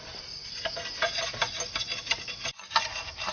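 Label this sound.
machete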